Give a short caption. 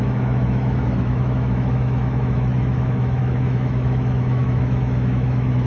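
Tractor engine running steadily under way, heard from inside the cab, with an even low hum that does not change.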